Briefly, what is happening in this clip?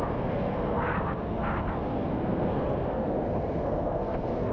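Bridal Veil Falls pounding onto the boulders at close range: a loud, steady roar of falling water and spray, deep and dense.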